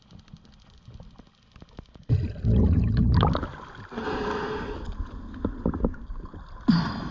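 Muffled underwater hiss with faint clicks. About one and a half seconds in, the camera breaks the surface and loud water sloshing and splashing starts, waves lapping against a boat's stern, with wind on the microphone.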